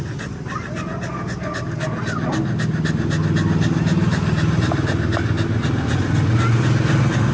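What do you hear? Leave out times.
A corgi panting quickly and steadily close to the microphone, as a dog does to cool off on a hot day.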